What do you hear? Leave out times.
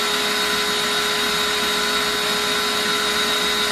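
Steady electrical hum made of several fixed tones over a faint even hiss.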